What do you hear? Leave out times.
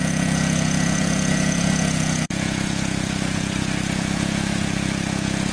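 Engine of a large water pump running steadily under load, pumping water out of a lake. Its pitch and level shift slightly a few times.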